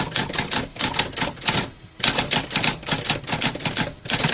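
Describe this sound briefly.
Typewriter typing.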